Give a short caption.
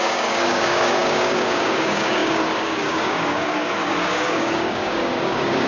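Two drag-racing cars' engines running loud at the starting line.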